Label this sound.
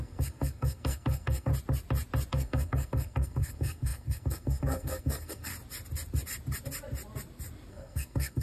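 pencil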